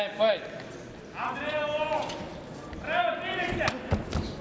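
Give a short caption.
Men shouting in bursts during a kickboxing bout.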